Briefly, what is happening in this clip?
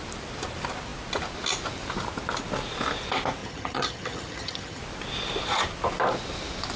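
Plastic engine-bay trim panel being pressed and clipped back into place: scattered clicks and knocks.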